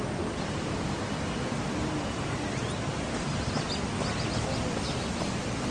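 Steady outdoor park ambience, an even hiss with a few faint bird chirps.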